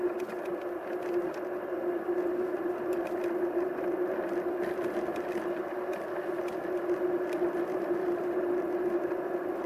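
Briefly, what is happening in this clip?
A steady engine hum with wind and road rush, as heard while riding.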